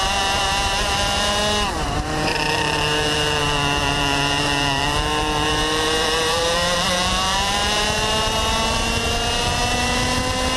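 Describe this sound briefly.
Racing kart's two-stroke engine at full throttle, heard onboard: the revs climb steadily along the straights and fall sharply each time the driver lifts for a corner, several times over, before climbing again.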